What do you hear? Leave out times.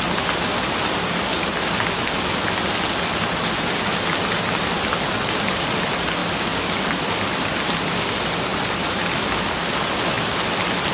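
Steady rain falling, an even hiss of many drops with no change in level, and a low steady tone underneath.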